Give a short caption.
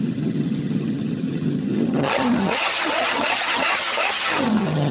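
Warm 2012 Honda CBR1000RR inline-four revved through an Austin Racing GP Ultimate exhaust.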